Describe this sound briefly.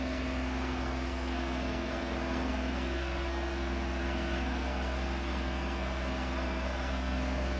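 Steady drone of construction machinery running, with held tones that shift in pitch now and then.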